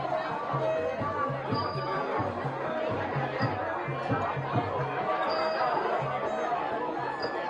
เชียงใหม่, Thailand (Khong dance dinner) 2
Khong dance dinner in Old culture center, Chiang Mai; 26, Jan, 2010
จังหวัดเชียงใหม่, ราชอาณาจักรไทย